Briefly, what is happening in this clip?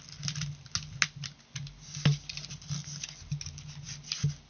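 Packaging being unwrapped by hand: paper and wrapping crinkling in quick irregular crackles.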